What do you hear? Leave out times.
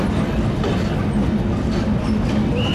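LHB passenger coaches rolling past close by, their wheels clattering rhythmically over the rail joints.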